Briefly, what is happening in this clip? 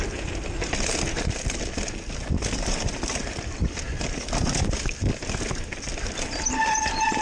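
Mountain bike riding fast down rocky dirt singletrack: tyres crunching over gravel and stones, with frequent knocks and rattles from the bike over bumps and steady wind noise on the camera microphone.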